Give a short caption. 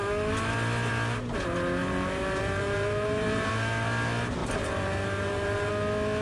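Toyota 86's FA20 2.0-litre flat-four engine heard from inside the cabin under hard acceleration, its pitch climbing in three long runs with a brief drop at each upshift. Between the runs the revs fall away as the car slows for corners.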